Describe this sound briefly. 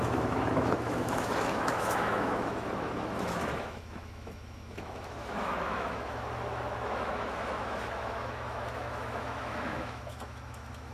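Chevrolet S-10 Blazer idling steadily, with several sharp knocks and cracks of ice breaking loose.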